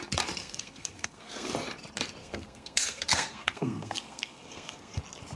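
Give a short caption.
Close-up eating sounds of a meal of rice with gundruk soup and pickles.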